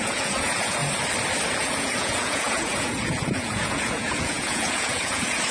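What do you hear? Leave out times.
Dry-deck floor fountain: small water jets spurting up from nozzles in the paving and splashing back down, a steady hiss of falling water.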